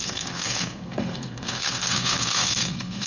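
Thin tissue paper and a foil transfer sheet crinkling as they are handled and peeled up off the card, in irregular rustling bursts that start under half a second in and grow busier and louder in the second half.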